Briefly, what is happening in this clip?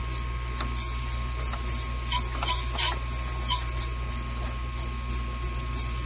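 Rapid, irregular high-pitched squeaking from the tape transport of a 1984 JC Penney 5053 VHS VCR as it plays a tape, over a steady low hum. The owner puts the machine's trouble down to worn belts and idlers.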